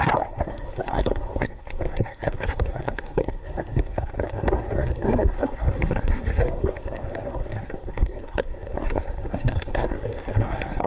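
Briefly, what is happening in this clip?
Water sloshing and gurgling close to the microphone, unsteady throughout, with a few louder splashes standing out.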